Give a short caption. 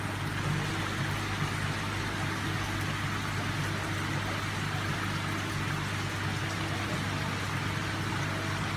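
Steady trickle and rush of aquarium water circulation, with a low, even hum from the filtration pump.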